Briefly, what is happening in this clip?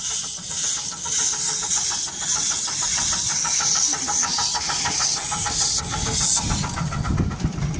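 Tinkerbell-type 7¼-inch gauge miniature steam locomotive working, with a strong hiss of steam broken into quick, even beats.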